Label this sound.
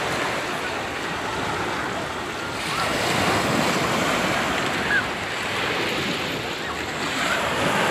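sea waves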